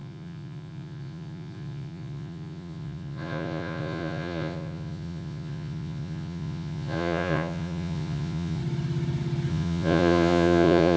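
Diesel freight locomotive horn sounding at a grade crossing: a long blast, a short blast, then a long blast starting about ten seconds in. Under it is the low steady rumble of the approaching train, growing louder.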